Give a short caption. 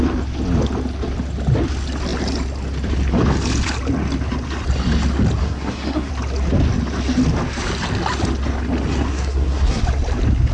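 Wind gusting on the microphone over water splashing against a boat's hull, with a steady low rumble underneath.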